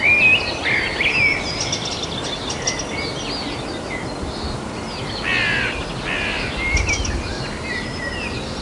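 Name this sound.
bird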